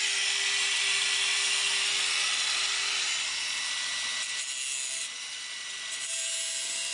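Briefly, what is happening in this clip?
Angle grinder cutting metal, running continuously with a hissing, whining sound whose pitch shifts as the disc is pressed in.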